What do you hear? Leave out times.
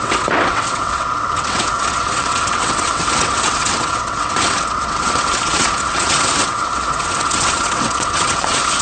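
Clear plastic shrink wrap being torn open and peeled off a vinyl LP sleeve, crinkling in a dense run of crackles.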